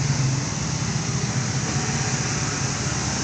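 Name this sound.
vehicle engine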